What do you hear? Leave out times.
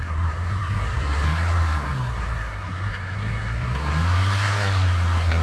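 Off-road 4x4's engine revving, its pitch rising and falling again and again as the throttle is worked.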